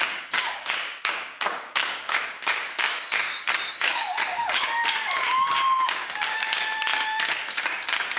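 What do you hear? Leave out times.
An audience applauding: many hands clapping densely and unevenly, at a steady level throughout.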